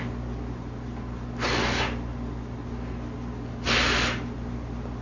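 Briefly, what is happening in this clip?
Kisses pressed on a baby's cheek: a few small lip smacks.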